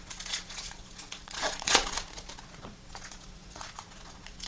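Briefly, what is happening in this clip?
Bowman Platinum baseball-card pack wrappers being torn open and crinkled one after another.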